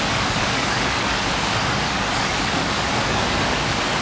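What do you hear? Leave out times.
Steady rushing noise, even and unbroken, with no separate sounds standing out.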